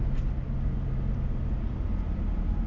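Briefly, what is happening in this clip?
Scania S500 truck's six-cylinder diesel engine and tyres droning steadily inside the cab while driving.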